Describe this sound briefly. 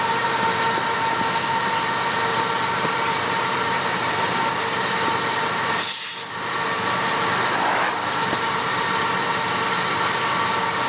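Diesel-electric locomotives of a BNSF coal train running at speed, heard from a vehicle pacing alongside: a steady drone with several constant high whines.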